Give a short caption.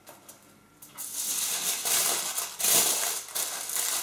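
Aluminium foil crinkling as hands fold and press it around a rolled sponge cake.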